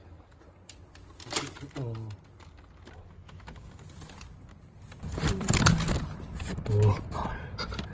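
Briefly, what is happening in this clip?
A Dyson V10 cordless vacuum's clear dust bin being emptied into a plastic bag.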